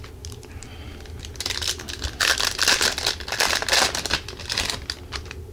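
Foil Upper Deck hockey card pack crinkling and tearing open by hand: a dense run of crackles starts about one and a half seconds in, is loudest around three to four seconds in, and dies away near the end.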